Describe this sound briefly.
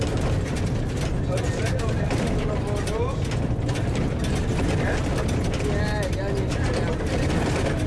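Jelcz 120M city bus driving steadily along a narrow country road: its diesel engine and road noise heard from inside the cabin, an even low rumble. Passengers talk quietly in the background.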